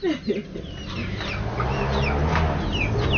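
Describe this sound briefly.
Chickens clucking, with short high calls falling in pitch repeated throughout.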